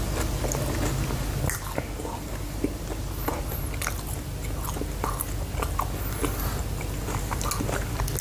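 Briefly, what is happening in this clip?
A person chewing a mouthful of chicken pizza, heard close up.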